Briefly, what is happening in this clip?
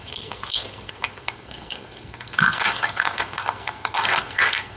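Plastic toys being handled.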